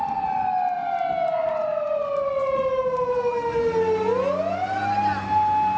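Japanese police car siren wailing: one held tone that slides slowly down by nearly an octave, then sweeps quickly back up and holds.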